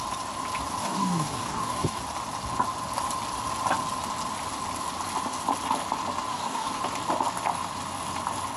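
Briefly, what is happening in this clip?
Sausage and hash browns frying in hot oil in a pan: a steady sizzle with scattered pops and crackles.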